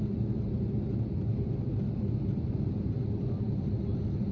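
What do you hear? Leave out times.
Steady cabin noise of an Airbus A330-300 heard from a window seat over the wing during descent: a deep, even rumble of engines and airflow, with a few faint ticks.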